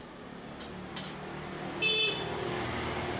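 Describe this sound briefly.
A motor vehicle passing by.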